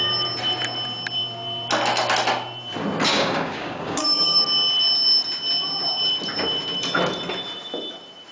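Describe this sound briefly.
Elevator car running with a low steady hum and thin high whines.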